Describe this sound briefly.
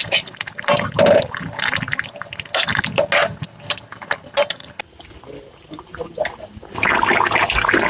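Fried snakehead fish pieces tipped from a steel bowl into boiling curry in a metal kadai and stirred with a metal spatula: irregular splashes and sharp clinks of metal on metal.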